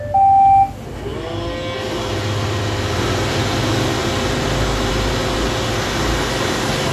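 iRobot Roomba 780 robot vacuum plays a short rising beep tune as it is started, then its vacuum motor and brushes spin up with a rising whine and run with a steady whir and hiss for about six seconds, winding down near the end.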